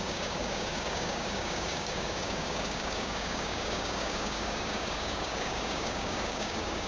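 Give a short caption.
Coin-sized hail and heavy rain pelting wet asphalt: a dense, steady hiss and patter.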